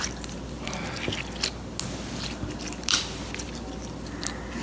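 Gold glitter clear slime being squeezed and stretched between the hands, making small wet clicks and pops, with two sharper pops about two and three seconds in, the second the loudest.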